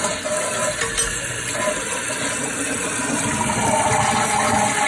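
Toilet flushing: the tank water rushes out under the lifted flapper and keeps running steadily. The newly fitted metal handle and lift arm are working the flush.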